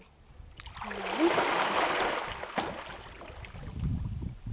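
A person plunging into lake water with a loud splash about half a second in, followed by water sloshing and splashing as she swims off.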